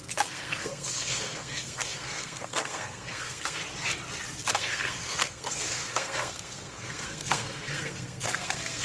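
Hands crumbling and squeezing a wet, gritty sand-and-cement paste in a tub of water: a wet squelching and sloshing with fine gritty crackle and a few sharper crunches at irregular moments.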